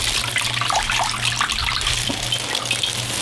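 Water trickling and dripping back into a stainless steel bowl as a soaked cotton hoodie is squeezed out by gloved hands, with irregular small splashes. There is one sharp tap near the end.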